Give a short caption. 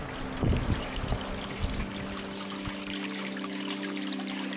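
Water trickling and splashing, a faint run of small drips and gurgles.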